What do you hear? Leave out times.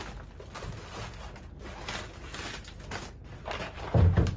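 Plastic shopping bag rustling and crinkling as groceries are lifted out of it, with irregular knocks and clicks of packages and containers set down on a kitchen counter.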